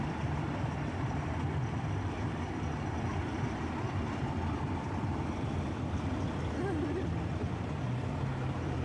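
Fire truck's diesel engine running close by, a steady low engine sound, as the aerial ladder truck moves slowly past.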